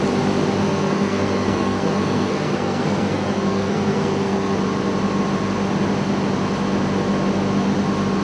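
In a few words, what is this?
plexiglass sheet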